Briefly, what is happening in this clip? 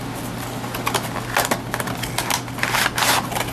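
Cardboard box and plastic packaging of a model train coach being handled and opened: scattered clicks and taps with short scraping rustles.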